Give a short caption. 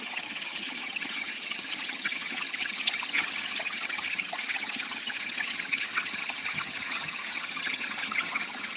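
Small shallow woodland stream trickling over mud and roots and spilling down a low step: a steady watery hiss with many tiny splashes.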